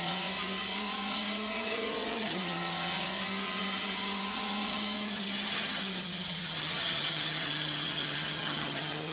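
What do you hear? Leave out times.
Race pickup truck's engine heard from inside the cab at racing speed. Its pitch climbs as it revs up through the gears and drops sharply at each gear change or lift for a corner, several times over.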